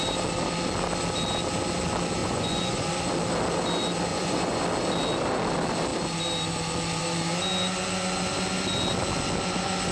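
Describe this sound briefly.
Multirotor octocopter's electric motors and propellers running in flight.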